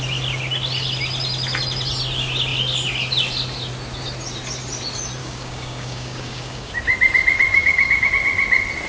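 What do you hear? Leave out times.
Songbirds chirping and warbling on and off.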